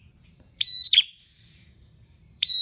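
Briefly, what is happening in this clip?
Caged prenjak, a rufous-headed tailorbird, singing its call over and over.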